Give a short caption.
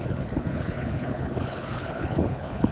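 Helicopter flying over.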